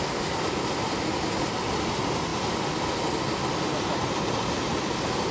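Steady rush of river water flowing over and churning against rocks, an even noise without a break.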